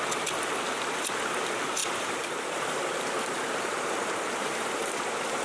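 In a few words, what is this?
river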